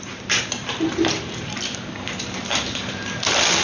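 A metal spoon clinks faintly a few times against a ceramic bowl of rice. Near the end a loud, dry crackling rustle starts as crisp fried krupuk crackers are handled.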